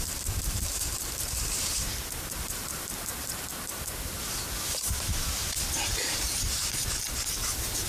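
Light clicks, ticks and crinkling as a mint tea bag and its paper wrapper are handled over a plastic camping mug, with a low wind rumble on the microphone.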